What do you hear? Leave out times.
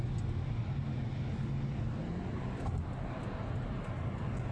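Steady road noise of a car at highway speed heard inside the cabin through a dashcam microphone: a continuous low drone of tyres and engine.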